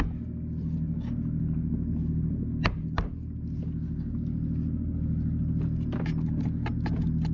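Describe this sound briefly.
A loud, steady low hum, with scattered sharp scraping clicks from a knife scaling a fish on a plastic cutting board.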